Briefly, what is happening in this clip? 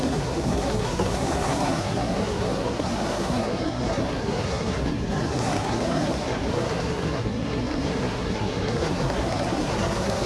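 Wind noise on the microphone over the steady rumble of railroad tank cars rolling slowly past on the rails.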